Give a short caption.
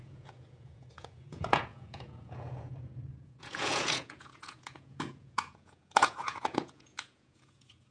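Hollow plastic toy kitchen pieces and play food clattering and clicking as they are picked up, knocked together and set down on a table, in irregular bursts with short pauses.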